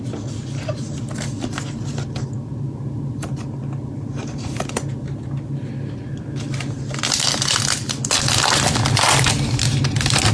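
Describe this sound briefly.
A foil trading-card pack being torn open.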